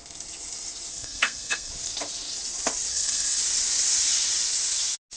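Butter melting in hot oil in a non-stick frying pan, sizzling and growing louder as it foams, with a few light clicks in the first half. The sound cuts out briefly near the end.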